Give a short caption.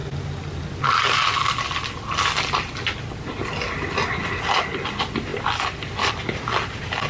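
Biting into the crispy breaded crust of a fried chicken thigh.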